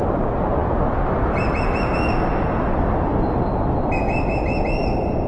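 A bird calling twice, each a short warbling call of about a second, over a steady low background rush of the ambience bed.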